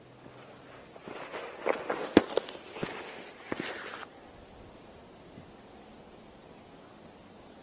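Hiking boots stepping across bare rock, coming up close and passing, with a few sharp scuffs and clicks between about a second and a half and four seconds in.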